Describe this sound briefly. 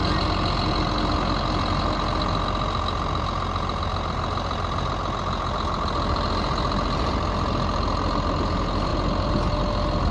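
Caterpillar Challenger 75D rubber-tracked tractor's diesel engine running at a steady speed as the tractor drives slowly on its tracks.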